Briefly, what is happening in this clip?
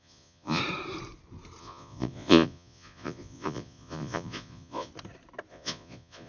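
Screwdriver probing in the back of a Ford Focus Mk2 steering wheel, giving irregular small metallic clicks, taps and scrapes as it feels for the spring-wire clip that holds the driver's airbag in place.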